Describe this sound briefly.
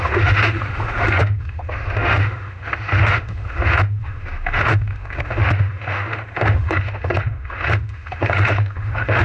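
Water slapping and splashing against the nose of a stand-up paddleboard and the GoPro mounted at water level, in irregular surges with many sharp splashes, over a heavy rumble of wind and water on the microphone.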